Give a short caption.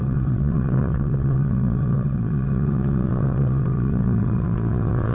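Moto Guzzi V85 TT's air-cooled transverse V-twin engine running steadily at low parade speed, its pitch drifting up and down a little.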